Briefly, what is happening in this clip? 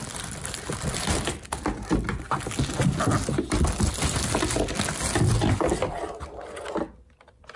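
Clear plastic bag crinkling and rustling as a computer keyboard is worked out of it by hand, in long dense stretches with brief pauses.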